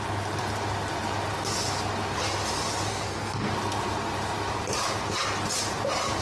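Beef broth boiling in a large stainless steel stockpot, a steady bubbling hiss. A sharp knock of a utensil against the pot comes about three and a half seconds in, and a few short clatters follow near the end.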